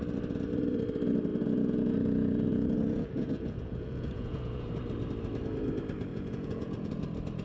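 KTM SX 125 single-cylinder two-stroke engine running while being ridden, loud at first, then dropping off sharply a little over two and a half seconds in as the throttle eases, and carrying on at a lower, steady pitch.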